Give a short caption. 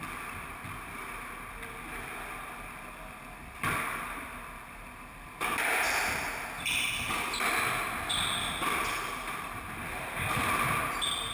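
Squash rally.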